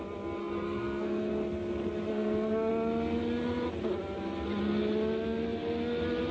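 Renault EF1 1.5-litre turbocharged V6 of a 1983 Renault RE40 Formula 1 car pulling hard, heard onboard, its pitch climbing steadily. About three and a half seconds in it drops sharply with an upshift, then climbs again.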